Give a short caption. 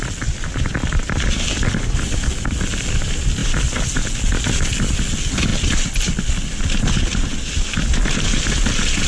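Mountain bike riding fast down a wet, muddy dirt trail: steady tyre noise on the mud with a dense, continuous rattle of the bike over rough ground, and wind buffeting the microphone.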